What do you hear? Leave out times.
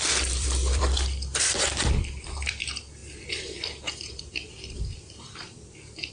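Chewing and biting into stuffed-crust pizza, with crisp crunches of the crust.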